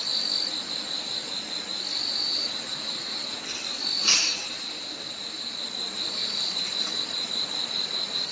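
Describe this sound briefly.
Crickets chirping steadily: a continuous high trill.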